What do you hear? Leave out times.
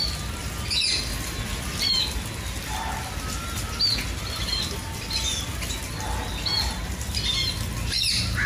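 Scaly-breasted munias (spice finches) giving short, high chirping calls at irregular intervals.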